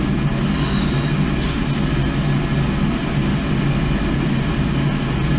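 A steady low mechanical hum with a deep rumble beneath it, unchanging throughout.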